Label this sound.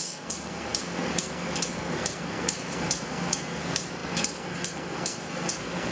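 diesel locomotive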